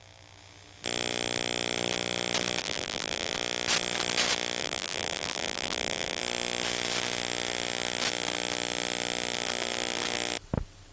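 Loud electrical buzz with crackling static, switching on about half a second in and cutting off suddenly near the end, followed by a short low thump. It has the sound of a fault in the home-video tape's audio track rather than anything in the room.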